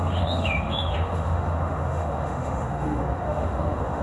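A common iora calling: a few short, curved whistled notes in about the first second, then only a steady low background hum.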